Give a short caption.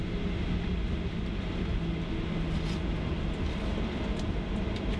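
Cabin noise of a Boeing 737-800 taxiing: the steady hum of its CFM56 engines and the rumble of the rolling airliner.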